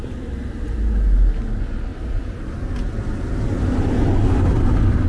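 A car driving past, its engine and tyre noise swelling over the last two seconds, over a low rumble.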